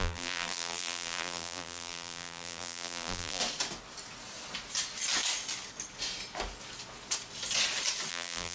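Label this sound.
backpack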